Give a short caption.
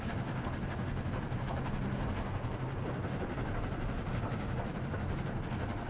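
Steam locomotive hauling passenger coaches along the line, with the train's running and its wheels on the rails heard as a steady noise.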